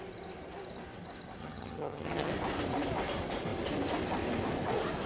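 A train running past with a continuous rumble and clatter, which swells louder about one and a half seconds in.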